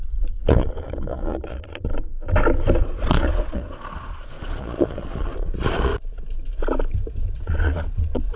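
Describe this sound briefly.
Underwater camera sound: a constant low rumble of water, with irregular rushing surges as the diver moves.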